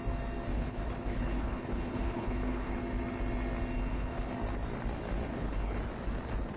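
Military transport helicopter heard from inside the cabin: steady engine and rotor drone with a deep rumble. The steady tones in it fade a little under five seconds in.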